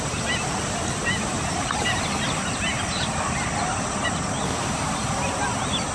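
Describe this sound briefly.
Outdoor bird chorus: many small birds chirping in short, scattered calls over a steady low rumble.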